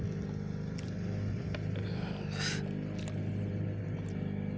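An engine on the boat running steadily with a low, even hum. About two and a half seconds in there is a brief hiss, like a splash, and a few light ticks.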